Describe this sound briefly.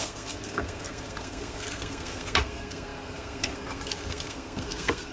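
Kitchen prep work: scattered knocks and clicks on a wooden board and against utensils, with a few louder clatters, over a steady low hum.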